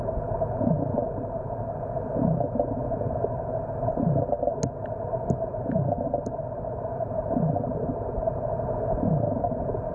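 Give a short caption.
Underwater sound picked up through a camera housing.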